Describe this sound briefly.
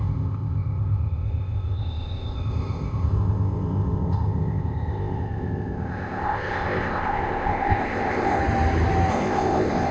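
Fire department tender's siren on wail, sweeping up quickly and falling slowly in long cycles, with the truck's engine running underneath as it passes.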